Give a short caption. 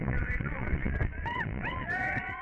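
A waterfall pouring down close to the microphone, a heavy steady rush of water with spray hitting the camera. Over it, several people whoop and shout without words under the falls.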